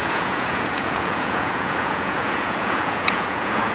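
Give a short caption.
Steady rumble of a train that has just passed, fading slowly, giving way to the noise of road vehicles as they start across the tracks.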